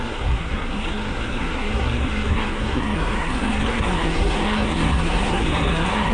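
A steady engine hum with a low rumble, running without a break and growing slightly louder.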